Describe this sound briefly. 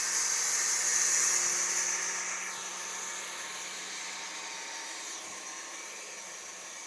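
Altai 900 band sawmill running: a steady electric-motor hum under the noise of the band blade sawing lengthwise through a log.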